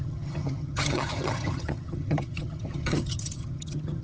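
Light clicks and clatter of fishing tackle, a rod and a large jerk bait, being handled in a boat, a few sharp clicks standing out over a steady low hum.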